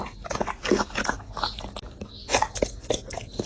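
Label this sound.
dog chewing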